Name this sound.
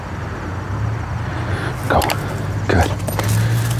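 hum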